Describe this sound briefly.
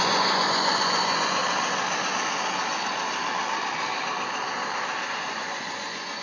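OO-gauge model Class 56 diesel locomotive running with its factory-fitted ESU sound decoder playing the diesel engine sound through its onboard speaker, over the rattle of the model's wheels and wagons on the track.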